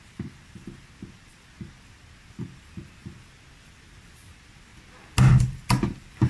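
Cotton macramé cord being knotted by hand on a wooden frame: quiet rubbing and light soft knocks, about a dozen in the first half. Several louder sharp knocks follow in quick succession near the end.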